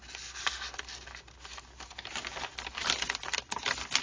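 Paper rustling and crinkling as the coffee-dyed pages and paper pieces of a handmade journal are handled and turned, with small ticks and scrapes. It is busiest near the end, as a page is flipped over.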